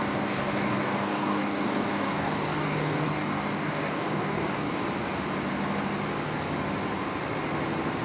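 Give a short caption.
Large marine diesel engines running steadily in a ship's engine room: a loud, constant drone with a steady hum, no change in speed.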